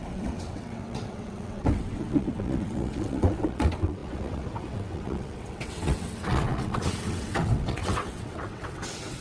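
Refuse truck running with a steady low hum while wheelie bins knock and clatter against its Zoeller rear lifter, then the lifter raises and tips a bin with rattling and hissing.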